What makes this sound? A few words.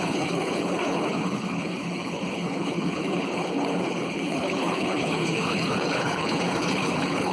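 dishwasher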